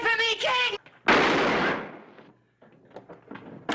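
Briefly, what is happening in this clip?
A scuffle: a series of loud crashes and blows.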